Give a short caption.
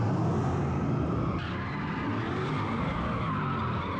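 Drift cars sliding, engines revving up and down over a steady screech of skidding tyres.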